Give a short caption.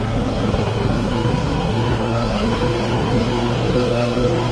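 Motorcycle engine running at steady cruising revs under way, with wind and road noise. Its pitch creeps slowly upward over the stretch.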